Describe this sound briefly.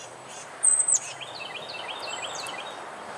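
Wild songbirds calling at a backyard feeder.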